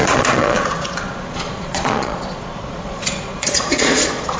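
Plastic measuring cup tapping and clicking against a plastic mixing bowl as a cup of dry cornmeal is emptied into it, with a short soft pouring hiss after the first taps. A few more light clicks and taps of the cup and kitchen items follow about two and three to four seconds in.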